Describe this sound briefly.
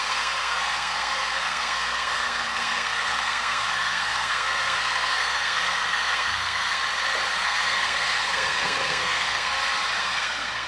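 Sky-Watcher AZ-GTi altazimuth mount's motors slewing at speed on a GoTo command, a steady whir with a high whine.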